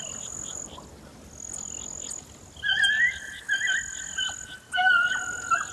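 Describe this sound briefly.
A pack of beagles running a rabbit.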